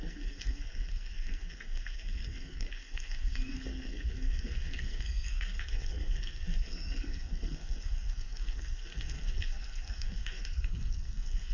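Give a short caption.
Underwater water noise heard from a camera in the water, with low rumbling and sloshing.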